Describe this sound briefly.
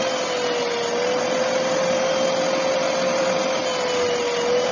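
Spray-extraction upholstery cleaner's suction motor running steadily as its hand nozzle is drawn across a wet fabric chair seat, sucking up water and dirt.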